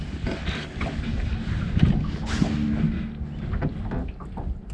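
Fishing reel cranked in short spells while a big pike is played on a bent rod. Wind and water lap against a small boat's hull underneath.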